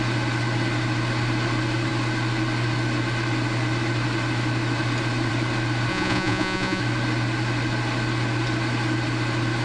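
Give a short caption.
A loud, steady machine hum that does not change.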